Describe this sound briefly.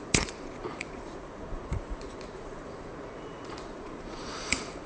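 A small hard object knocks against a hard surface.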